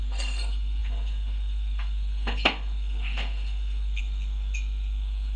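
Spanner and metal fittings clinking and clicking in scattered small taps, with one sharper knock about two and a half seconds in, over a steady low hum.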